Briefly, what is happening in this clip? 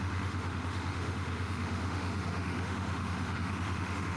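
Komatsu bulldozer's diesel engine running steadily under load, a constant low drone with mechanical noise over it.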